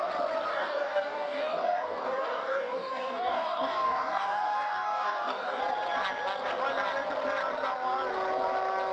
equipment used: Panasonic RR-US395
Chants et Cris de la foule apres le spectacle de la Fête-Nationale du Québec au Parc Maisonneuve